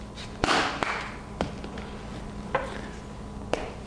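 Plastic spice jars being handled: a sharp knock with a short rattle about half a second in, then four lighter clicks spread over the next few seconds.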